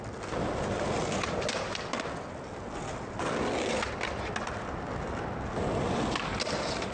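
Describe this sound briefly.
Skateboard wheels rolling over concrete, a steady rumble broken many times by sharp clacks of the board's tail and deck hitting the ground.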